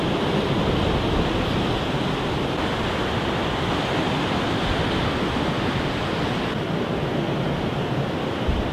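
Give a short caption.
Ocean surf and wind on the microphone.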